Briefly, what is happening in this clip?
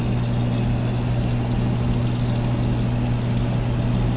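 Saltwater aquarium equipment running: the hang-on filters, powerheads and protein skimmer give a steady electrical hum under a constant trickle and wash of moving water.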